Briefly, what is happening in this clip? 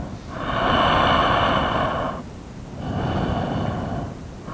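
Slow, audible breathing, faint.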